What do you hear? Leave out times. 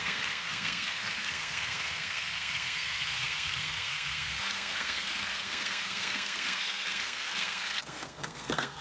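HO scale model trains rolling along the track, a steady hiss-like rolling noise.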